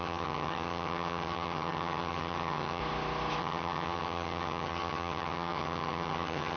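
Steady mechanical hum that holds an even pitch throughout, with a couple of faint clicks from parts being handled.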